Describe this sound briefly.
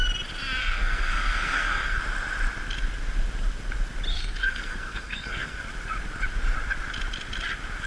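A flock of gulls calling, many short calls scattered and overlapping, over a low steady rumble.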